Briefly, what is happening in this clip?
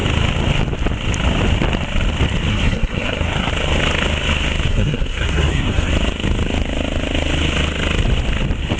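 Eurocopter EC120 Colibri helicopter's single-turbine engine and rotor, loud and continuous with a rapid chopping beat, as it descends and lands.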